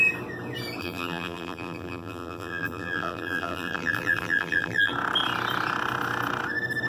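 Waterslager canary singing. A run of short falling notes quickens into a rapid series, then gives way to a rough rolling passage, and near the end settles into a steady fast trill.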